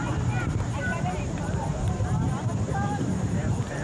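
Scattered distant voices of young players and adults calling out across a soccer field, short high-pitched shouts rather than talk, over a low rumbling background.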